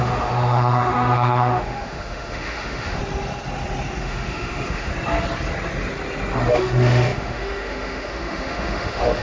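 Vehicle horns honking from passing convoy vehicles: three short toots in the first two seconds, two more about seven seconds in, and one short toot near the end. Engines of passing vans and trucks run throughout.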